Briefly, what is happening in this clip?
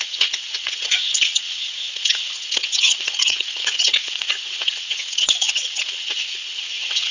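Close-miked ASMR eating sounds: a dense run of small clicks and crackles from chewing, broken by a few sharper clinks of a fork on a glass plate.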